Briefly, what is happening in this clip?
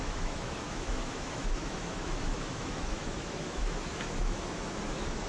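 A steady, even rushing noise.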